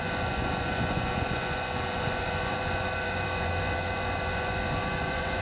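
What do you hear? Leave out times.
A 500-size RC helicopter in flight, heard through a camera mounted on the helicopter: its drive and rotor run at a steady speed, giving a constant whine of several held tones over a low rumble.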